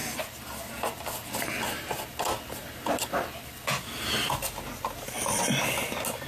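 A small screwdriver turning out a screw on a projector's lamp module, with faint, irregular clicks and scrapes.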